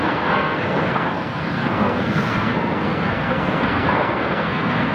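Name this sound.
jet airliner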